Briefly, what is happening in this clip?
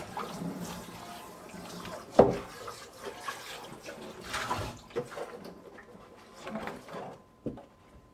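Tap water running into a kitchen sink while clear plastic refrigerator drawers are scrubbed and rinsed.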